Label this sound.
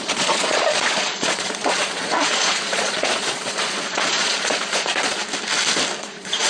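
plastic wrap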